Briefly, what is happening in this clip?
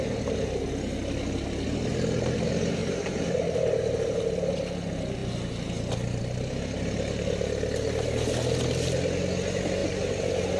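Off-road 4x4 engine running at low, slowly varying revs while crawling along a muddy, rutted track. There are two sharp clicks.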